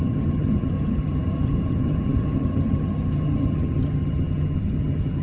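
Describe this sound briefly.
Cabin noise of a BAe 146-family regional jet taxiing.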